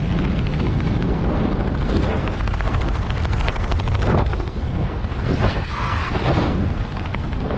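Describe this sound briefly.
Wind buffeting a point-of-view camera's microphone during a parachute descent under canopy: a loud, steady low rumble that swells and eases in irregular gusts.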